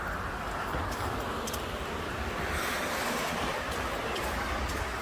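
Street ambience with a car passing on the road: its tyre noise swells and fades about halfway through, over a low rumble of wind on the microphone.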